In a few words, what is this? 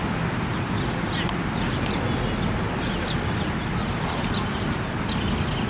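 outdoor ambience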